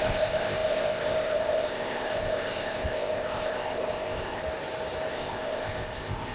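Jet airliner engines running steadily: a held whine over an even hiss.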